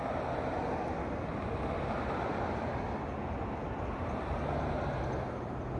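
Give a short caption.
Steady low rumble of motor vehicles and street traffic, with a few faint clicks.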